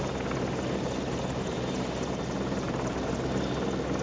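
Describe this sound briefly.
AgustaWestland AW101 Merlin helicopter running steadily: a low, even rotor and engine drone with a thin high turbine whine on top.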